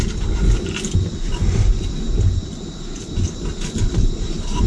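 Wind buffeting the microphone outdoors: an uneven low rumble that swells and fades in gusts, with a few faint clicks.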